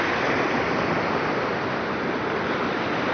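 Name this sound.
ocean waves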